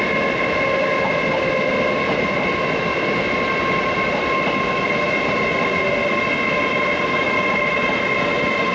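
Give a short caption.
A train running through the station.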